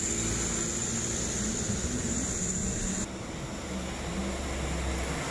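Loaded sugarcane trucks' diesel engines running under load on a steep uphill climb, a steady low drone. About two and a half seconds in, the sound turns suddenly duller and slightly quieter.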